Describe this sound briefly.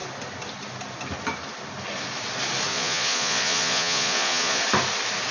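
Wire whisk beating yogurt in a ceramic bowl.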